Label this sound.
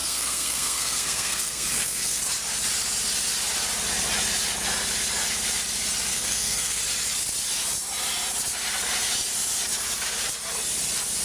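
air blow gun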